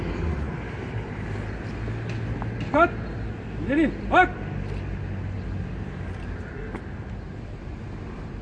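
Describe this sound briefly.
Open-air town-square ambience with a steady low rumble of road traffic.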